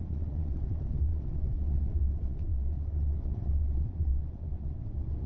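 Steady low rumble of a truck's engine and its tyres on a wet highway, heard from inside the cab.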